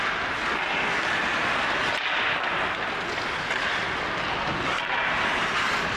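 Ice hockey play in a rink: skate blades scraping and carving the ice in a steady hiss, with a few sharp clacks of sticks and puck.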